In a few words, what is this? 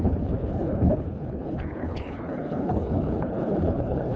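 river rapids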